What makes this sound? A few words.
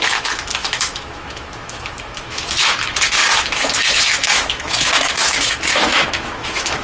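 plastic wrap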